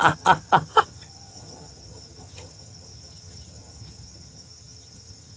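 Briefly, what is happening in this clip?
A chicken clucking.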